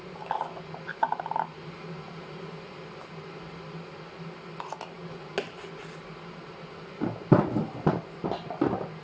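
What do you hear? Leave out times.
Plastic food containers being handled on a table.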